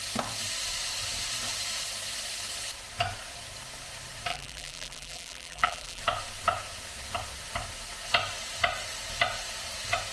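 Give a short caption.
Minced meat and onion sizzling in a frying pan.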